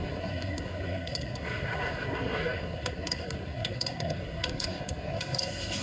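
Spanner clinking against the release-lever bolts of a Fiat 640 tractor's clutch pressure plate, a string of sharp metal clicks, over a steady low rumble of vehicle engines. A horn toots for about a second, around one and a half seconds in.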